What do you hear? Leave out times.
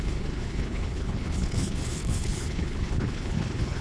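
A fishing boat's engine running with a steady low rumble.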